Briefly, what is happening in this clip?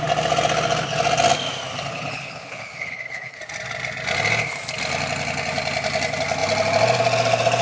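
Lifted mud truck's engine revving hard as it plows through a mud hole. It falls off and grows faint as the truck drives away, with distant revs rising and falling.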